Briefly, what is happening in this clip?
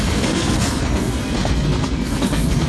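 Double-stack intermodal freight train's container well cars rolling past: a steady heavy rumble with the wheels clicking rhythmically over the rail joints.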